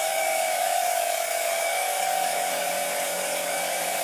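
Automatic electric tyre inflator's small compressor running with a steady hum while it pumps air into a flat bicycle tyre.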